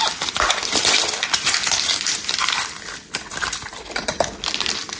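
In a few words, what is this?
candy wrapper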